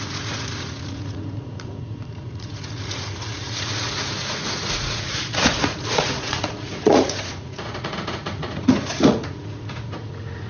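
Plastic bag and packing rustling as a resin statue is unwrapped, then a few sharp knocks and thumps as it is handled and set down on a wooden table, the loudest about two-thirds of the way in.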